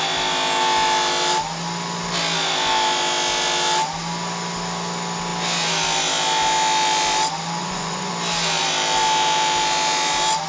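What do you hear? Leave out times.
A Russel belt knife's blade held against the spinning wheel of an electric sharpener.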